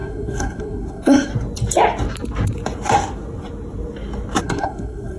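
Two metal spoons knocking and scraping against a plastic tub while prying out a block of feta cheese that is stuck fast. Several separate knocks with quiet gaps between them, the loudest about one and a half seconds in and again about three seconds in.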